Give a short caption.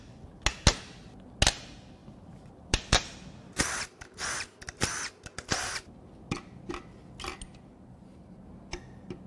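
Socket wrench and hand tools working the connecting-rod cap bolts of a Toyota 1GR-FE V6 bottom end: sharp metallic clicks and clanks with short ringing.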